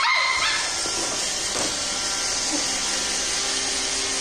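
iRobot Roomba robot vacuum running, a steady whirring hiss of its motor and brushes. Right at the start there are two short, high-pitched cries that rise and then hold.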